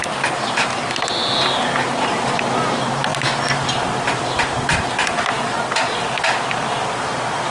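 A child tapping an aluminium stepladder with a small wooden block in play 'repairs': light, irregular taps and clicks, a couple of them sharper about three and five seconds in.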